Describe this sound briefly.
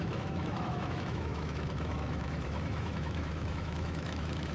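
Ford drag-race pickup doing a burnout.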